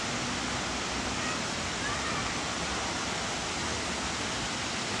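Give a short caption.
Steady rushing of a large artificial waterfall cascading over a wide ledge.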